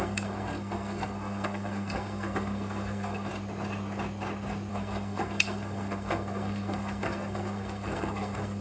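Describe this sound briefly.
Midea front-loading washing machine drum turning during a wash cycle: a steady low motor hum with the wet clothes tumbling and small clicks of fasteners against the drum.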